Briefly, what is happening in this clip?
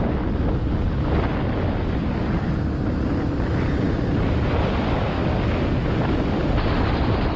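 Heavy wind noise buffeting the microphone over a steady low engine hum, as from a moving vehicle.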